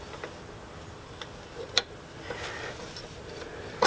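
Light metallic ticks and clicks of brake pad hardware being handled, as the pad retaining pin is threaded through an Akebono caliper. A few faint ticks and one sharper click about halfway.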